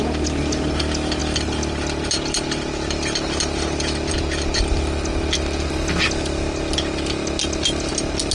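Scattered sharp metal clicks and clinks of a hand tool and holding plate on an OS MAX 105HZ-R model helicopter glow engine during an engine swap, with a quick run of clicks near the end, over a steady low hum.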